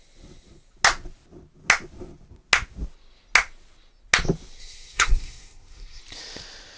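Slow handclap: six sharp, evenly spaced claps a little under a second apart.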